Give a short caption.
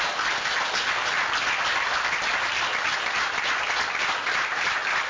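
Audience applauding: dense clapping that breaks out suddenly and holds steady.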